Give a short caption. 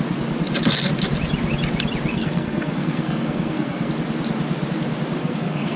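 Scattered clicks and knocks of gear being handled in an aluminium fishing boat as a catfish is readied for weighing.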